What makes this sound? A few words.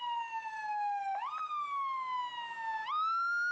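fire truck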